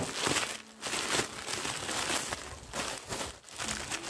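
Clear plastic wrapping crinkling as it is pulled apart and unwrapped by hand, in a run of uneven rustles and crackles.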